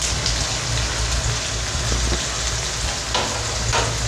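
Sliced onions sizzling and crackling in hot mustard oil in an iron kadhai, over a steady low hum. Two sharp clicks come near the end.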